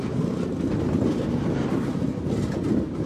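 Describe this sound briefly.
Freight train moving slowly past, its railcar wheels clacking over the rail joints while the diesel locomotives run.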